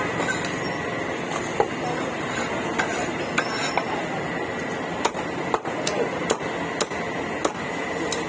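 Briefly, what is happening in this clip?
Street-food stall kitchen clatter over a steady background hum: frequent sharp knocks and clicks of utensils and dishes.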